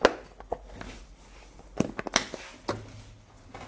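Handling noise at a repair bench: about half a dozen sharp clicks and taps as small tools and items are picked up and set down. There is a quick run of them about two seconds in, and the loudest comes first.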